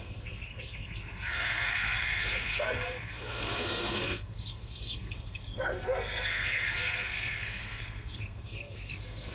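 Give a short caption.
A person breathing deeply and audibly through the nose in time with squatting up and down: a longer drawn breath.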